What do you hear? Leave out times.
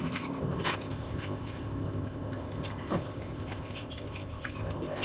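Steady low drone of a fishing boat's engine and deck machinery.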